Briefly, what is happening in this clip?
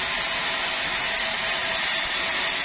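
Industrial band sawmill running steadily as it resaws red meranti boards, a continuous high-pitched blade noise with no breaks.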